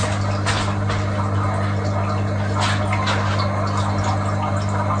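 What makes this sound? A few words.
water drips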